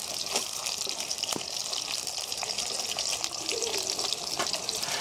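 Potato pieces sizzling steadily as they fry in hot oil in an iron kadhai over a medium flame, with a metal spatula scraping and clicking against the pan a few times.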